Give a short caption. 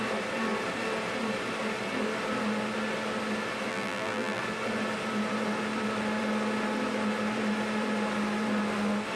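Vitamix high-speed blender running steadily at full speed, churning a thick avocado, cashew and cacao pudding mixture.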